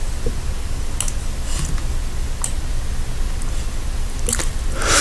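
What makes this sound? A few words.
computer mouse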